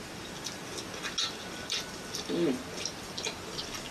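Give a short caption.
Crab legs being cracked and eaten up close: scattered sharp clicks and cracks of shell, about a dozen, three of them louder.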